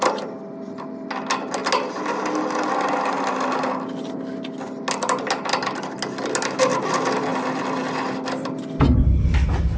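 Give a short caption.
Jaws of a large four-jaw lathe chuck being wound back into their slots: rapid metallic clicking and rattling as the jaw screws turn and the jaw teeth engage.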